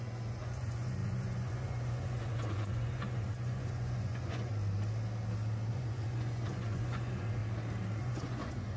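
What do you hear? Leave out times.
Yanmar ViO40-2 mini excavator's diesel engine running steadily as the arm and bucket dig, with scattered knocks of the bucket in the soil.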